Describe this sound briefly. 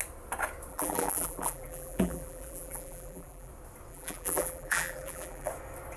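Eggs being cracked into a ceramic bowl and the shells set down on a plate, with a metal spoon clinking in the bowl: scattered sharp taps and clicks of eggshell, china and metal.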